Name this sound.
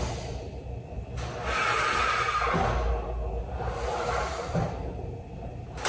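breathing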